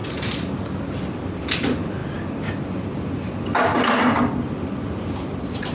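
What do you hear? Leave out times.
Handling noises of tools and parts at a workbench: scattered clicks and knocks.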